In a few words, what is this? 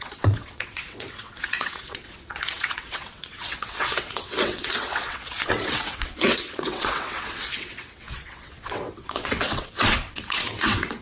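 slime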